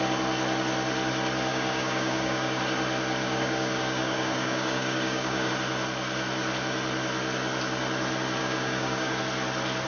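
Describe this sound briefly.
A compact plastering machine runs steadily, pumping plaster to a spray gun that sprays it onto a wall with a hiss of compressed air. The drone holds a steady pitch with no pauses.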